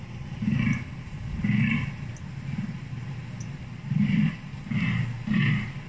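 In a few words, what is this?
deer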